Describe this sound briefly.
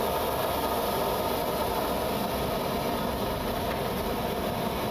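Cockpit noise of a Boeing 727-200 landing: the steady sound of its Pratt & Whitney JT8D engines and rushing air on short final, touchdown and rollout along the runway.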